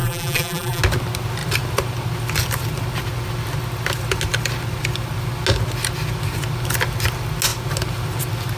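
Small plastic clicks and scrapes as a flathead screwdriver is worked around the screen filter of a Dyson V7/V8 cyclone assembly to pop its clips, with three sharper snaps about one, five and a half and seven and a half seconds in, over a steady low hum.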